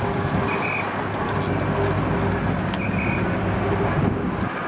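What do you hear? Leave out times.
Diesel engine of a truck crane running under load.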